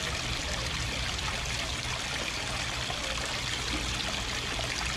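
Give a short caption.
Water from a pump-fed river-rock waterfall splashing and trickling steadily into a backyard pond.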